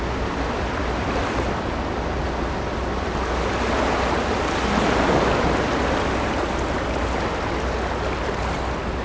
員潭溪, 金山區豐漁里 - Sound tide
Streams at sea, Sound of the waves
Sony PCM D50+ Soundman OKM II